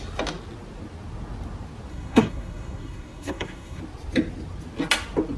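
A T20 Torx driver being worked into the access hole in a car door's rear edge to find the lock cylinder screw: a handful of irregular sharp clicks and light knocks of the metal shaft against the screw and door, the sharpest about two seconds in and near the end.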